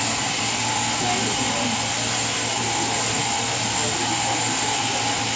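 Overhead-drive sheep-shearing handpiece running steadily as it cuts through a sheep's fleece, a continuous even hum of the machine.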